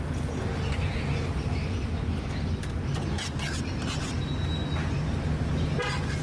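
Street traffic: a steady low engine rumble, with a short horn toot about five and a half seconds in and a brief noisy burst near the end.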